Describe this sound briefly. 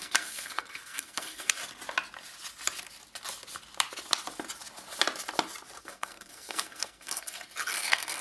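A sheet of paper rustling and crinkling as hands fold and crease it into an origami box, with many small crackles and ticks.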